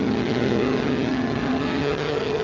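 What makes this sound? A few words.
race car engine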